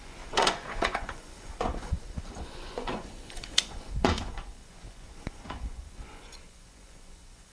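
Scattered knocks, clunks and light rattles of a ladder being shifted into place and curtain brackets being picked up. The loudest knock comes about four seconds in.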